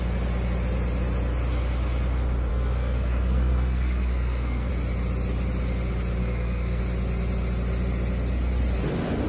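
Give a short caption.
KAMAZ truck's diesel engine running steadily while it powers the truck-mounted hydraulic grapple crane.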